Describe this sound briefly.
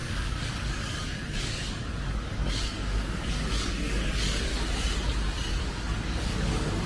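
Street traffic: motor vehicles running along the road.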